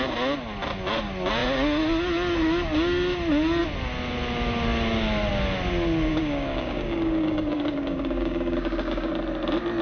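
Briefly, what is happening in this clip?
Two-stroke sport ATV engine under way, its revs climbing in pitch and dropping back again over and over as the throttle is worked.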